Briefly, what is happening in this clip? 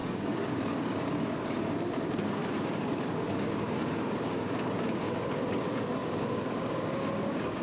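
Go-kart engines running loud and steady as the karts race around the track.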